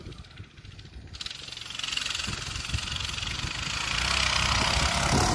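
Coleman BT200X minibike's small single-cylinder engine running as the bike rides closer, growing steadily louder and loudest near the end as it passes close by.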